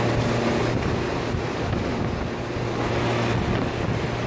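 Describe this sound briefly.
A 10-inch hot-rolling mill running with a steady, loud low hum from its roll stands and drives as a red-hot steel bar is rolled down to round. Brief high hisses come through now and then.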